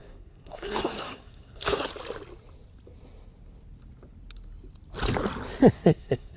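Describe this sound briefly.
Northern pike thrashing in the water of a landing net as it is unhooked, in three bouts of splashing.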